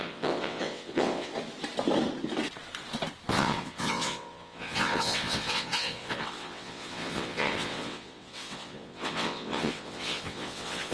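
Stainless steel pots, steamer pans and colanders clattering and clinking as they are handled and set down. There are irregular knocks throughout, and a short metallic ring about four seconds in.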